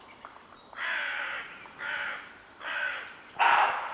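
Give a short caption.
A crow cawing.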